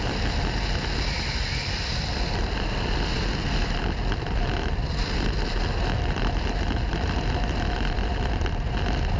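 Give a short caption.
Small jump plane's propeller engine running at jump-run power, with the rush of slipstream wind coming through the open jump door over the camera microphone.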